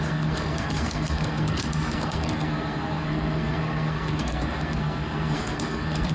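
Typing on a computer keyboard: faint, irregular key clicks as a file name is entered, over a steady low hum.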